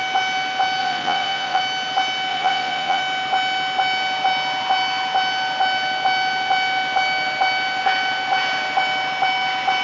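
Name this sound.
crossing bell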